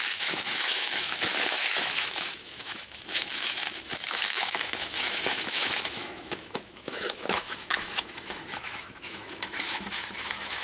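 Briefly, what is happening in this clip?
Plastic mailing bag and bubble wrap crinkling and rustling in irregular handfuls as a parcel is pulled open and unwrapped by hand, with a few sharper crackles and knocks.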